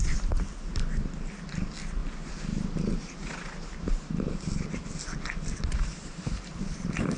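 Maine Coon cat purring while grooming itself, with soft clicks of its tongue licking its paw and fur.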